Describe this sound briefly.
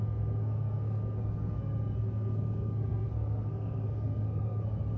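Airliner cabin noise during takeoff and climb.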